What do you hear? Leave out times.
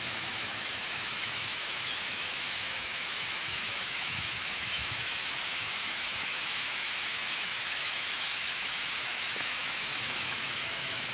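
A huge flock of starlings calling all at once, a steady, dense chatter so thick it blends into one high hiss, as the roost gathers to leave.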